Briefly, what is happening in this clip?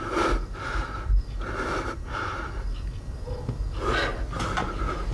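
A person breathing audibly.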